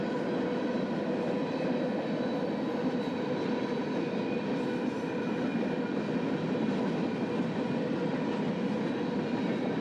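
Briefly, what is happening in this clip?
BNSF freight train approaching, growing louder.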